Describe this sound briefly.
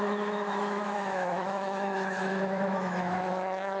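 Ford Fiesta RS WRC rally car's 1.6-litre turbocharged EcoBoost engine at high revs on a tarmac stage.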